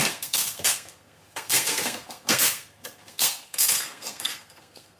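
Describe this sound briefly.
Wooden baseboard trim being pried and pulled off the wall: an irregular run of sharp cracks and snaps.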